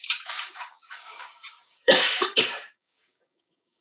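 Soft rustling, then a man coughing twice in quick succession about two seconds in.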